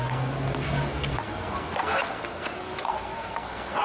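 A small rubber handball slapped by hand and smacking off a concrete wall and court in a string of sharp cracks during a rally. A low hum runs under the first second and a half.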